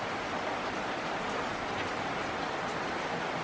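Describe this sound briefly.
Steady rain falling on broad leaves, with individual drops ticking sharply close by over the even hiss of the downpour. The rain slowly gets louder.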